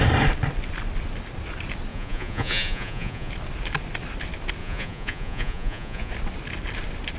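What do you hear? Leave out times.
Handling noise on a body-worn camera.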